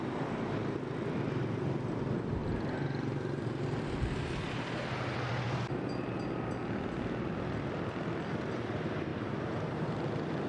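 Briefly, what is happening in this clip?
Heavy road traffic: diesel container lorries passing close by, mixed with motorbikes, with occasional horn toots.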